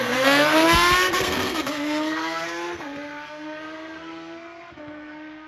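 Sport motorcycle launching off the drag-strip start line and accelerating away at full throttle: the engine note rises over the first two seconds, then dips briefly at each upshift about three and five seconds in, growing fainter as the bike runs down the track.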